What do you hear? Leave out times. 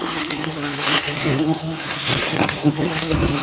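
Giant honey bees swarming and buzzing in a steady, many-voiced hum as their comb is harvested, with a few light knocks.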